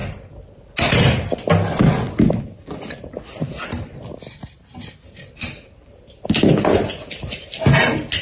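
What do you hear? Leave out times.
Pneumatic staple gun firing staples into a saddle seat.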